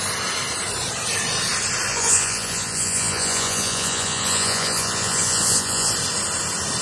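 Oxy-fuel cutting torch hissing steadily, its flame working on a glowing steel part and throwing sparks.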